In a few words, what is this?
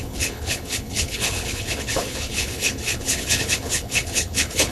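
paper towel rubbing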